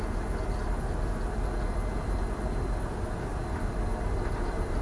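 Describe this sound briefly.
Steady low rumble and rushing noise of a bulk carrier under way, with a faint steady high whine over it.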